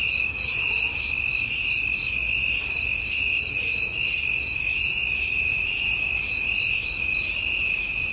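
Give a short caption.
A chorus of crickets chirping: a steady high trill runs throughout.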